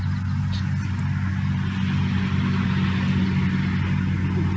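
Steady low mechanical hum, like an engine or motor running, with a faint hiss over it that swells a little in the middle.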